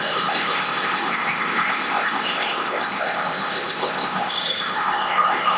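Indian grey hornbill calling: two bouts of rapid, shrill squealing notes, each lasting about a second, the second coming about two seconds after the first.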